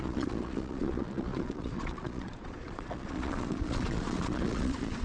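Fat-tyre electric mountain bike rolling along a dirt trail: the tyres crunch and crackle over dry fallen leaves and twigs in a busy, uneven patter, with a low steady hum underneath.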